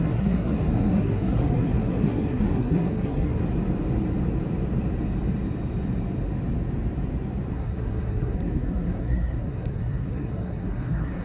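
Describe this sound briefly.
Automatic car wash heard from inside the car: a loud, steady rush of air and machinery from the drying blowers passing over the car. It eases off a little in the last part.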